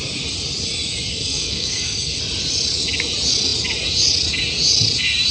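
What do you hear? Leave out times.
Cicada calling.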